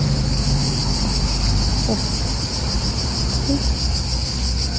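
Insects chirring in a steady, high-pitched pulsing chorus of several beats a second, over a low rumble.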